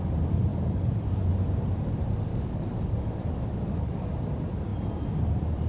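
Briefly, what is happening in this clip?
Outdoor ambience: a steady low rumble.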